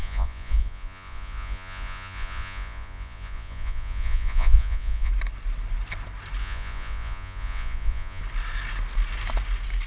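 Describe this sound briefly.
Mountain bike descending a dirt and gravel trail, heard from a helmet camera: tyres rolling over loose dirt and gravel and wind rumbling on the microphone, with scattered knocks and rattles from the bike over bumps.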